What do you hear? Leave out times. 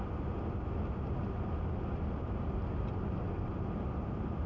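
Steady drone inside a truck cab at highway speed: engine and tyre noise with wind on the body, heard through the windshield-mounted dashcam.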